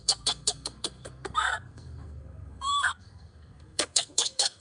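Baby macaque calling: a fast run of short, sharp calls, a high squeal that rises and falls about two and a half seconds in, then another run of short calls near the end.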